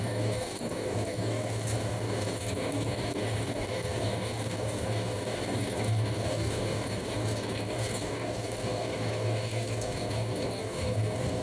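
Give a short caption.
Centre lathe running, its gearbox humming steadily as a cutting tool turns down a steel auger drive shaft, with the crackle of steel chips coming off.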